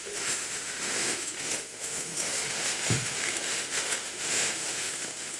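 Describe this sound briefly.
Thin plastic carry bags rustling and crinkling continuously as they are pulled over a container and knotted, with many small sharp crackles.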